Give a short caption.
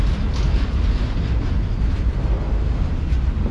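Freight train rolling past: a steady low rumble of railcars on the rails that does not let up.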